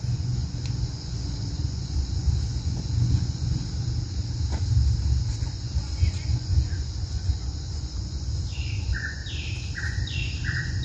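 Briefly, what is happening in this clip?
Steady high-pitched drone of insects such as cicadas or crickets.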